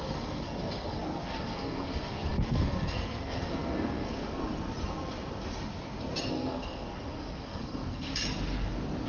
Baustelle an der Friedrichstraße
Der ewige Sound des Aufschwungs.